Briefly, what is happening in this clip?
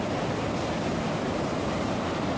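Ocean surf breaking on a beach: a steady rushing noise that holds an even level throughout.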